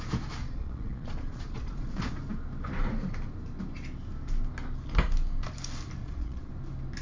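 A cardboard trading-card hobby box being handled on a glass counter: scattered light taps, slides and rustles, with one louder knock about four and a half seconds in as it is moved.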